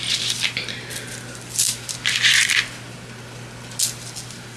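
Beaded bracelets clicking and clattering as they are handled and dropped into a sheer organza bag: a sharp click about two seconds in, a short rattle of beads just after, and another click near the end.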